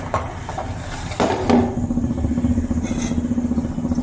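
A metal spoon knocks twice against an aluminium kadai as panch phoron is tipped into hot oil, followed by faint scattered crackles of the seeds in the oil. After the knocks a steady low hum continues.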